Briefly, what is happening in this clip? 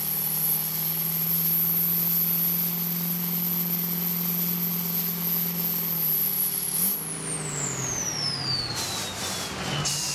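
6.0 Powerstroke V8 diesel in a Mustang running at steady high revs against the pull sled, with a high, steady turbo whistle.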